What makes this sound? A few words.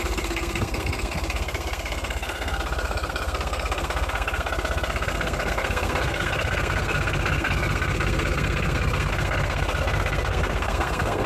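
tractor engine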